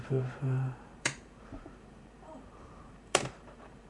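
Two sharp, snap-like clicks about two seconds apart, the second the louder, after a brief spoken "oh".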